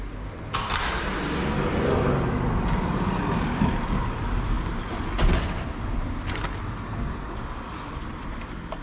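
A glass entrance door being pushed open about half a second in, letting in a steady rush of outdoor street noise. Two sharp knocks follow, about five and a half and six and a half seconds in.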